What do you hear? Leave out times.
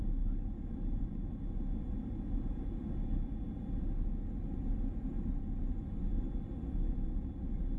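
Boeing 767 cabin noise on final approach: a steady rumble of airflow and turbofan engines.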